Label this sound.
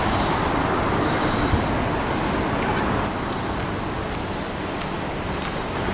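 ambient noise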